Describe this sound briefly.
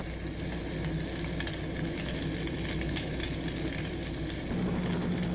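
Steady crackling, rumbling noise of a large fire, with a low steady hum beneath it.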